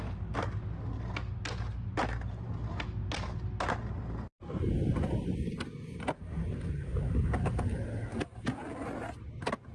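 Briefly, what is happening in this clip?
Skateboard wheels rolling on stone paving, with sharp pops, board slaps on landing, and trucks scraping along stone ledges.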